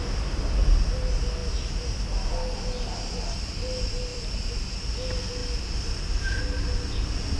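Insects buzzing steadily in a high, even band, over a low steady rumble, with a short double tone recurring about once a second.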